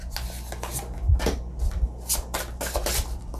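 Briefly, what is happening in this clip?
Tarot and oracle cards being shuffled by hand and dealt onto a wooden table: an irregular run of crisp card snaps and taps, coming in bursts with short pauses between.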